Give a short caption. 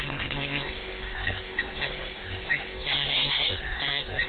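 Small wild animals calling.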